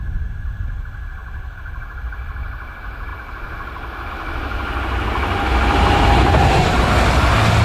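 Electric multiple-unit passenger train approaching and passing close by, its rumble and rail noise swelling from about halfway through and staying loud to the end, with a faint whining tone as it goes by. Before the train arrives there is only a low rumble.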